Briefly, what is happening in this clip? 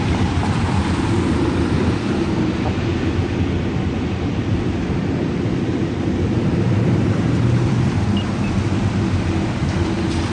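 Arkansas & Missouri ALCO diesel locomotive's air horn.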